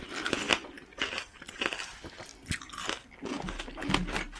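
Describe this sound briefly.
Two people biting into and chewing crisp unripe green plums, close to the microphone: irregular sharp crunches and wet chewing.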